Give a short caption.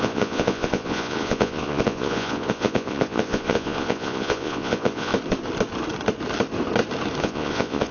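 Fireworks display firing a dense barrage.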